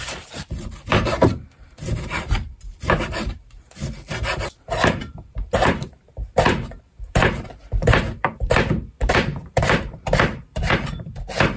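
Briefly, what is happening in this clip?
Kitchen knife chopping on a wooden cutting board, cutting bell pepper: a long series of sharp knocks.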